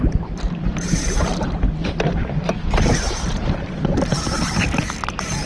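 Water slapping against a small boat's hull with wind on the microphone, and scattered light knocks. There are two louder hissing stretches, about one and four seconds in.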